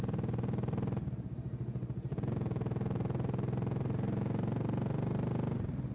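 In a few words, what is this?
motorcycle engine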